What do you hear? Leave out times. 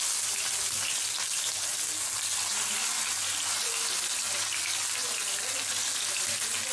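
Cornflour-and-maida-coated chicken pieces deep-frying in hot oil in a non-stick pan: a steady sizzle full of fine crackles and occasional sharper pops.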